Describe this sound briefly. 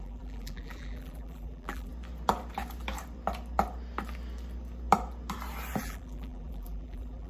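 Spoon stirring a thick pão de queijo dough in a stainless steel bowl: soft scraping through the dough with irregular sharp clinks of the spoon against the metal.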